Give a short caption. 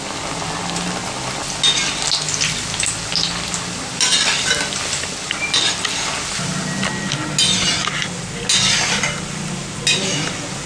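Diamond-cut maida biscuit dough pieces deep-frying in hot oil in an aluminium kadai, a steady sizzle. A slotted ladle stirring them scrapes and knocks against the pan several times.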